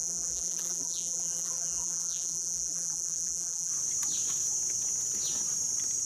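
A steady, high-pitched drone of insects, with a bird giving short falling calls about five times.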